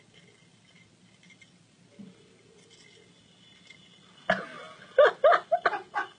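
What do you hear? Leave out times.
A person's voice.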